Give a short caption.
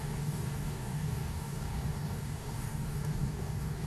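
Semi-truck's diesel engine running steadily, heard from inside the cab.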